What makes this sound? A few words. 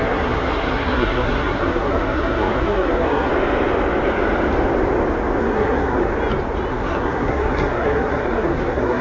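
jet engine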